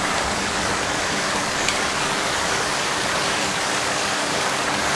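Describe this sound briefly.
Steady rain, an even hiss of drops falling on a surface, with faint low steady tones underneath.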